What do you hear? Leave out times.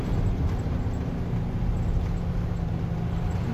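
Steady low engine and road drone inside the cabin of a Hino AK1J coach on a highway, with repeated vehicle horn honks.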